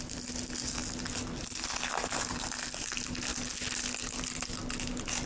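Cellophane lollipop wrapper crinkling as it is peeled off a Chupa Chups lollipop by hand, in irregular crackles that grow louder about two seconds in.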